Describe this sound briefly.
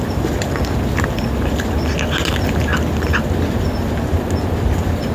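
Cats faintly crunching dry kibble, a scatter of small crisp clicks.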